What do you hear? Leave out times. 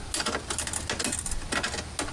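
Irregular metallic clicking, clinking and knocking of a socket wrench and hand tools on the bolts of a car exhaust, with the exhaust pipes knocking as they are worked loose. The clicks are dense for much of the time.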